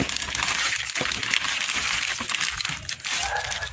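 Plastic sauce sachets and snack packets crinkling and rustling as a hand rummages through them in a cardboard box.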